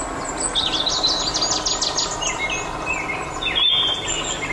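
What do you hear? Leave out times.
Several birds calling.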